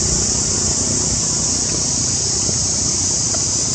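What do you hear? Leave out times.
Steady, high-pitched chorus of insects shrilling.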